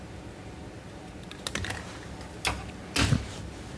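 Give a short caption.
A few sharp clicks and taps as heat-shrink tubing is cut and handled on a steel workbench.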